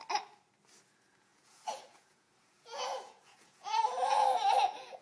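Toddler laughing and babbling in short bursts, with the longest, loudest run of laughter about four seconds in.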